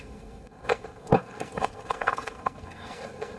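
Workshop handling noise: one sharp knock about a second in, among lighter clicks and clatter. A faint low hum stops about half a second in.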